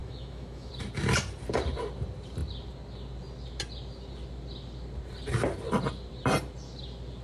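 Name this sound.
knife chopping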